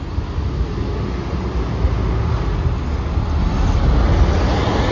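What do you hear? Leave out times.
Double-decker bus pulling away and passing close.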